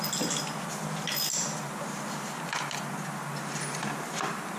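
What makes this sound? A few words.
hand tools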